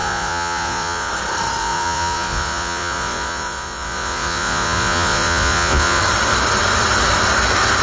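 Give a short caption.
Onboard sound of a 270cc four-stroke rental go-kart engine running at speed round a circuit, its pitch rising and falling with the throttle over a steady hiss of wind and road noise.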